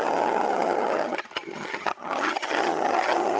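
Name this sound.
skateboard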